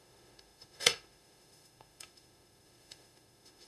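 A sharp click about a second in, then a few faint ticks, from unclipping the laptop's M.2 Wi-Fi card and its antenna cables.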